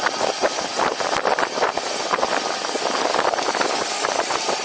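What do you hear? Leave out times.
Continuous riding noise from a personal electric vehicle on the move: rolling, rattling and wind buffeting on the microphone, with a faint steady whine.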